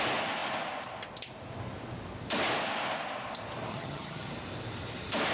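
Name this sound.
pistol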